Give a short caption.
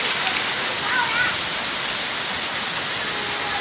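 Steady heavy rain falling in a rainstorm.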